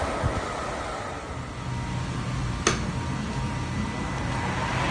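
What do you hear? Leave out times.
An electric fan winds down and fades.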